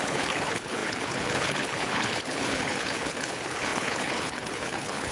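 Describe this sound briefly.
Heavy rain falling, a dense, steady hiss.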